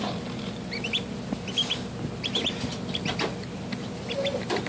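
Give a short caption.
Indian Runner ducklings feeding at a plastic chick feeder: irregular quick taps and clicks of their bills on the feeder and feed, with a few short, high peeps scattered through.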